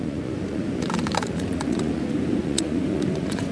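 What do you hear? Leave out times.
Steady low rumble of wind on the microphone.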